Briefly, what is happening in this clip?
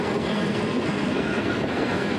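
Freight train of tank cars rolling past close by: steady loud noise of steel wheels on the rails, with faint steady ringing tones.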